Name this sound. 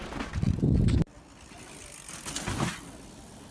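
mountain bike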